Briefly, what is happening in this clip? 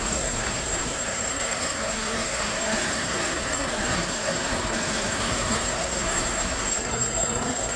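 Electric motors of a 250-size FPV racing quadcopter whining, the pitch wavering up and down with throttle, over heavy wind rush. A thin, steady high whistle runs underneath.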